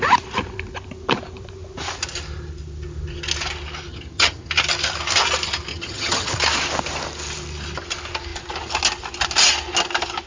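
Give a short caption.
Camping cookware and a folding metal fire box being handled and set up: a run of knocks, clinks and scrapes.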